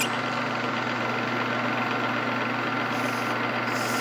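Metal lathe running steadily with a constant hum and whine while its cutting tool turns down the edge of a steel axle flange. The steel is hard, which he takes for heat-treated chrome moly, and it wears the tool bits quickly.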